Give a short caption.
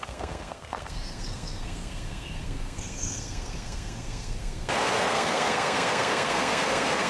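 Footsteps on a dirt trail.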